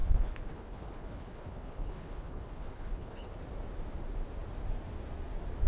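Wind buffeting the microphone in low rumbles, briefly at the start and more strongly from about five and a half seconds in, over faint scattered high chirps from a large flock of swallows. A thin steady high tone runs underneath.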